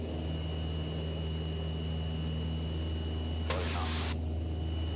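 Cessna 162 Skycatcher's four-cylinder Continental O-200 engine and propeller running with a steady drone, heard inside the cockpit. A short burst of noise cuts in briefly about three and a half seconds in.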